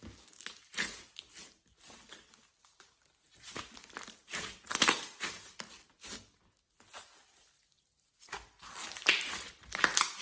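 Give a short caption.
Hands kneading, pressing and stretching a large mass of glossy slime mixed with clay and foam beads (floam): wet crackling and squishing as trapped air pops, coming in bursts with a few short silent breaks.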